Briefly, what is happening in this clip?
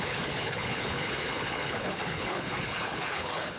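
Loaded grain hopper wagons rolling past, their wheels rumbling and clacking over the rail joints.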